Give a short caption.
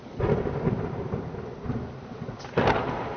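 Thunderstorm.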